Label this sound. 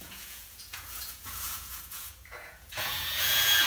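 drill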